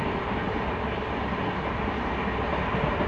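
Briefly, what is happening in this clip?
Passenger train running at speed, heard from an open coach doorway: a steady rumble and rush of air with clatter of wheels over the rails.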